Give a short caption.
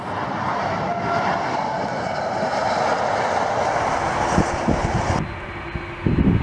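Boeing 747-8 jet engines (GEnx) running.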